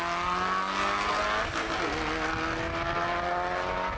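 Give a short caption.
Modified Subaru Impreza drag car launching with wheelspin.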